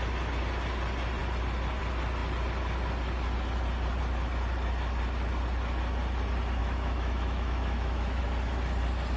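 Peterbilt truck's diesel engine idling steadily, a low rumble heard from inside the cab.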